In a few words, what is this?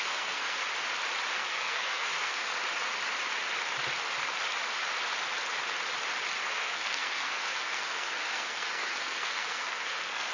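audience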